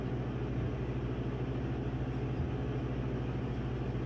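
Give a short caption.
Laser engraver running as it burns lettering into a wood board.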